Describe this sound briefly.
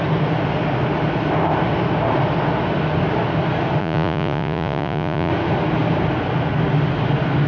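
Siemens Inspiro metro train running through a tunnel, heard from inside the driver's cab.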